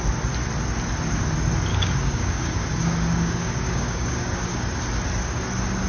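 Steady high-pitched chirring of insects, swelling a little every second or so, over a low background rumble.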